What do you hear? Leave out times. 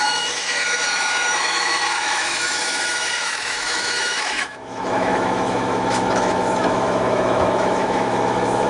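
Ryobi benchtop bandsaw running and cutting Kydex thermoplastic sheet, the blade rasping steadily through the plastic over the motor hum.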